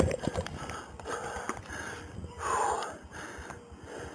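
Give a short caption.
A person breathing hard and rhythmically close to a body-worn camera.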